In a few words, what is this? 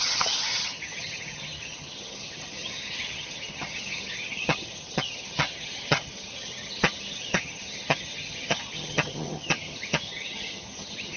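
insects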